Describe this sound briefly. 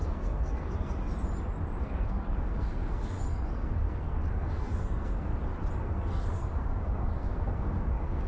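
Steady low rumble of city traffic, with small birds making repeated short, high chirps over it.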